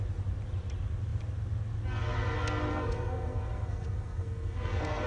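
A long, steady horn blast of several pitches at once begins about one and a half seconds in and keeps sounding, over a steady low rumble.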